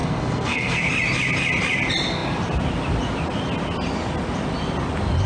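A bird calls with a rapid run of notes about half a second in, lasting about a second and a half, over faint steady outdoor background noise.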